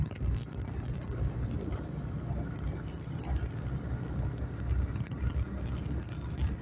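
Wind buffeting the microphone and steady low rumble from a bike riding along a rough road, with constant small flutters.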